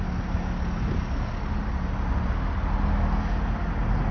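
Learner truck being driven, its engine running at a steady pitch with road noise, heard from inside the cab.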